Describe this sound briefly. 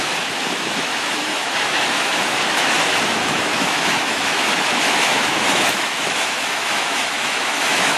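Freight train of autorack cars rolling past: a steady rushing noise of steel wheels on rail, with a few faint knocks.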